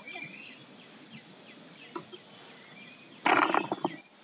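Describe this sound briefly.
Field ambience: a steady high-pitched insect drone with scattered short bird chirps.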